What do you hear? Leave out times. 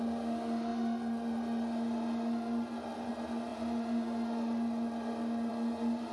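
Steady pitched drone of room resonances: a strong low tone with fainter higher tones above it and a warbling, wavering haze. This is the sound of a spoken recording played back into a room and re-recorded again and again until only the room's resonant frequencies remain.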